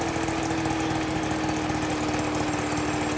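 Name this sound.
motorbike engine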